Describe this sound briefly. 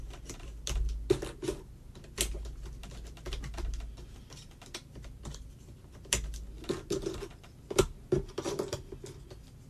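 Jigsaw puzzle pieces clicking and tapping irregularly as they are picked up, shuffled and pressed into place on the board, with now and then a dull knock on the table.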